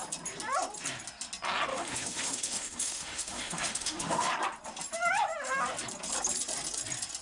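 Dogs tugging at toys hung from chains, giving short high, wavering whines as they pull, over a steady clatter of chain links and clicks. The clearest whine comes about five seconds in.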